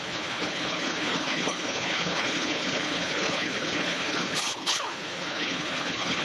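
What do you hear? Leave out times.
Pneumatic impact wrench working the bolts of a Sinotruk AC16 truck axle's differential housing.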